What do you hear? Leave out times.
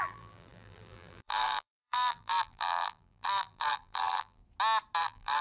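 A small puppy yapping.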